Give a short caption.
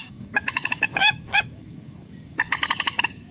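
Common moorhen calling: loud, harsh call notes in quick runs of several, repeated again and again with short gaps. A faint low hum runs underneath.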